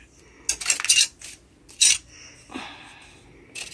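Large metal fabric scissors picked up and opened, giving a few short metallic clicks and one sharper click about two seconds in; near the end the blades start snipping through folded paper.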